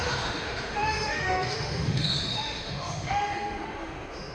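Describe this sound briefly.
Basketball game sounds in a large echoing gym: a ball bouncing on the hardwood floor, sneakers squeaking in short high chirps many times, and players and spectators calling out.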